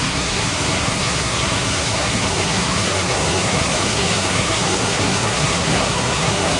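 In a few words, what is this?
combine harvester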